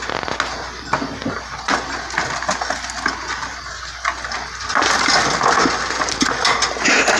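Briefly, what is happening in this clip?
Pet rats scrabbling on a wire cage: irregular clicks, taps and rustles as their claws grip and rattle the bars.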